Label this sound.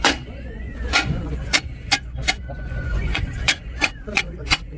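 clicks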